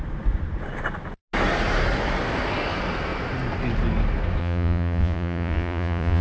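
Car driving slowly, heard from inside the cabin: steady engine and road noise. The sound cuts out for a moment about a second in, then resumes a little louder.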